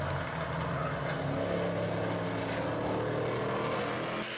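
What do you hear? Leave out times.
Several hobby-class race pickup trucks running around a short oval track, their engines overlapping in a steady, loud mix of pitches.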